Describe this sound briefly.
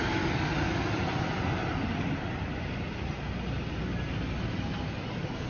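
A bus and road traffic running and passing by, a steady engine and road noise with a faint whine.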